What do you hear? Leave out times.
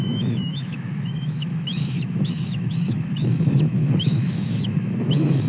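Wind buffeting the nest camera's microphone as a steady low rumble that rises and falls.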